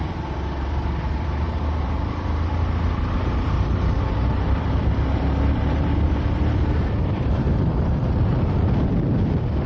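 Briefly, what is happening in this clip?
Wind buffeting the microphone over the engine of a two-wheeler being ridden along a road, a steady low rumble throughout.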